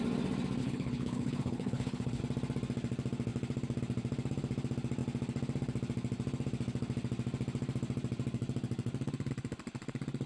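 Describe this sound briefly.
Yamaha WR250X's single-cylinder four-stroke engine idling through a freshly fitted FMF Q4 muffler, the quieter of FMF's models, hardly revved. Its note is steady.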